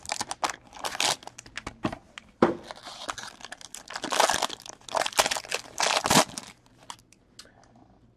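Foil trading-card pack wrapper crinkling and tearing as it is ripped open by hand, in irregular crackles that stop about six and a half seconds in.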